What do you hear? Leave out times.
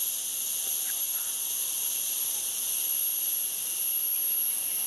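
Forest insects calling.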